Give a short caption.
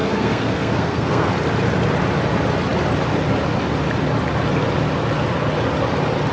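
Motor cruiser's inboard engine running steadily at low speed as it comes close, its low hum over a hiss of water and wind.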